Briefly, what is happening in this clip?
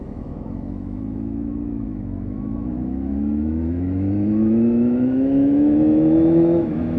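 Honda Hornet 600's inline-four engine, fitted with an aftermarket Micron exhaust, accelerating.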